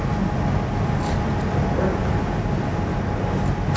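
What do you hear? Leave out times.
Steady low hum and hiss of room tone, with a few faint clicks.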